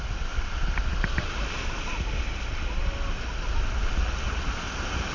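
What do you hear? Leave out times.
Ocean surf washing and breaking around rocks.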